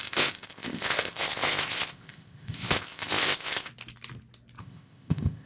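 Small plastic bags of diamond-painting drills crinkling as they are handled and moved, in a dense run through the first two seconds and again in a shorter burst about three seconds in, with a few light clicks after.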